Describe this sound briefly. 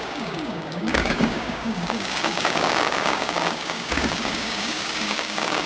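Fireworks going off: a continuous crackle of burning sparks, with several low booms from bursts scattered through it.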